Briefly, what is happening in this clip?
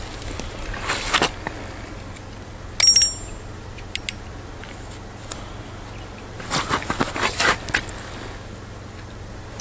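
Scattered light clicks and knocks of ice-fishing gear being handled.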